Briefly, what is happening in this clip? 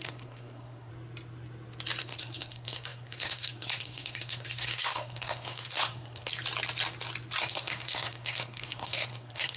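Magic.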